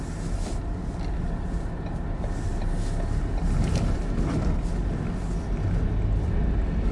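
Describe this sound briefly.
Road vehicle driving on an icy, snow-covered road, heard from inside the cab. The engine and tyre noise make a steady low rumble, with occasional sharp clicks and ticks.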